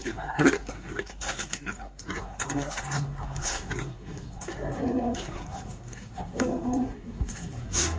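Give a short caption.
A man eating with his fingers: chewing and smacking with many small sharp mouth clicks, and light crunching of fried crumbs.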